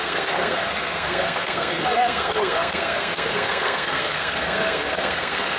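Steady outdoor hiss with faint distant voices and a few light ticks between about one and a half and four seconds in.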